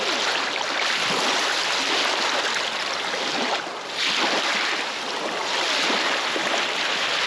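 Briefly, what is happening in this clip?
Small waves on a glacial lake lapping and breaking against the rocky shoreline.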